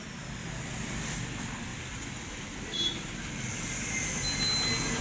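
Steady low mechanical rumble that grows louder in the second half, with a rising hiss and a thin, steady high whine joining near the end, and a single click about three seconds in.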